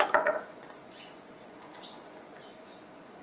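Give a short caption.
A kitchen knife knocking and clicking on a wooden cutting board while pie-crust dough is cut and handled: a handful of short, separate knocks.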